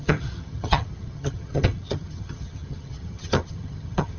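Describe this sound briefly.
Jigsaw puzzle pieces being handled and set down on a table.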